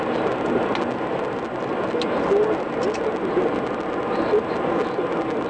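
Steady road and tyre noise from a car cruising at highway speed, heard from inside the cabin, with a couple of faint clicks.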